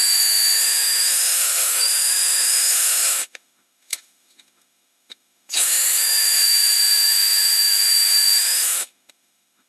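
Cordless drill boring out the rivet post on the base of a diecast toy car: a steady whine for about three and a half seconds, a short pause with a few small clicks, then a second run of about three and a half seconds.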